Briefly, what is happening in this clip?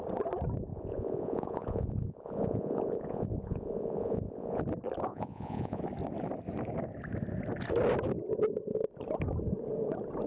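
Muffled underwater noise picked up by a camera below the surface: a steady low rumble and gurgling of moving water, with scattered clicks and knocks.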